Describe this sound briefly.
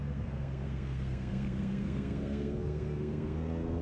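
Motorcycle engine heard from on board while riding, over a steady rush of noise.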